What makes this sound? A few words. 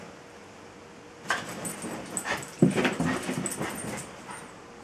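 dog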